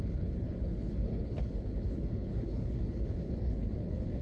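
Airbus A321 cabin noise on final approach, heard at a window seat: a steady low rumble of engines and rushing air with the flaps extended.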